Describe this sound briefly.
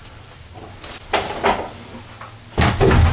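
Handling and footstep noise from someone walking with a phone camera: a few light clicks and knocks.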